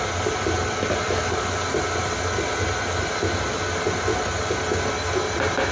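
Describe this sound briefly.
Electric stand mixer running steadily at a low speed, its beater working a thick batter of margarine, flour and rolled oats.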